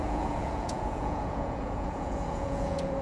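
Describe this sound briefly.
Hong Kong MTR East Rail Line R-train heard from inside the car while running through an underground tunnel: a continuous loud rumble of wheels on rail, with steady traction motor tones humming through it and a few faint clicks.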